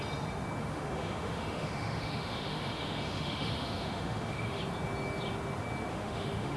Laisvės al., Kaunas, Lithuania - Soundscape